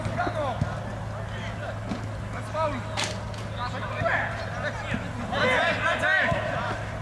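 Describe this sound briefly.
Players shouting and calling to each other across a football pitch during play.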